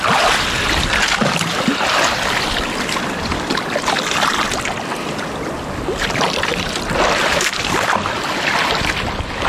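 Wind buffeting the microphone over a choppy sea, with water sloshing and splashing around a small boat: a steady rushing noise broken by irregular splashes.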